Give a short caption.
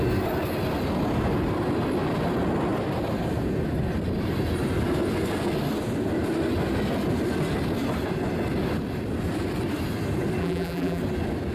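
Canadian Pacific ES44AC freight locomotive blowing its horn as the train approaches, in long blasts with two short breaks.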